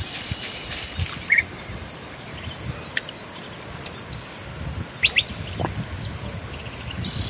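Early-morning riverside ambience: a few short bird chirps over a steady high-pitched whine, with a low rumble of water and wind.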